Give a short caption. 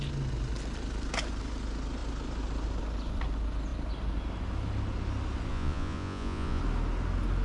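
Outdoor street ambience with a steady low rumble of motor traffic.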